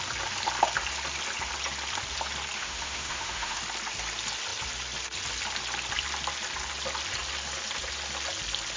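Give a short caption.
Whole floured red snapper deep-frying in hot peanut oil in a skillet: steady sizzling with many small crackles from the spattering oil.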